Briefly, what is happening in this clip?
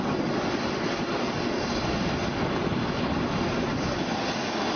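Steady jet aircraft engine noise from the C-17 Globemaster III transports on the flight line: a dense, even rumble with a few faint steady tones. Its character shifts slightly at a few points.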